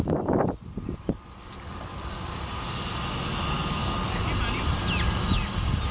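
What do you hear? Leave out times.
Outdoor background noise.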